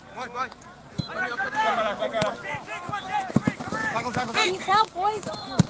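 Several voices calling and shouting across a soccer pitch, overlapping one another, with short thuds of a soccer ball being kicked, the loudest about three and a half seconds in and another right at the end.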